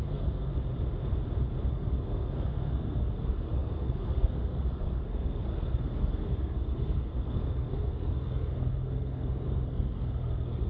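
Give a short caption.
Vehicle driving steadily at road speed: a continuous low drone and rumble of engine, tyres and wind.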